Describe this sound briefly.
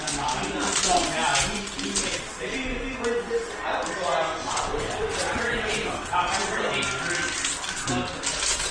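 Foil wrappers of Panini Donruss football card packs crinkling and tearing as the packs are ripped open by hand. Many sharp, irregular crackles run throughout.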